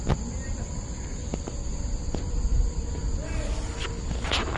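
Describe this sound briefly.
A steady high-pitched insect drone.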